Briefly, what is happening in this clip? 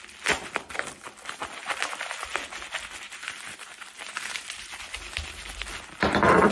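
Brown paper and bubble wrap being crumpled and torn off by hand to unwrap a glass jar: irregular crackling rustles with louder bursts now and then.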